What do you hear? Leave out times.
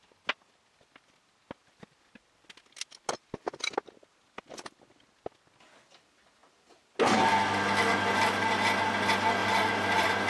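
Light clicks and taps of small wooden strips being handled and pressed together.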